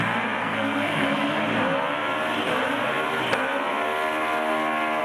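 VW drag-car engines revving hard at the start line, with tyre squeal from a burnout. The engine note climbs in pitch again and again, with a sharp click about three seconds in.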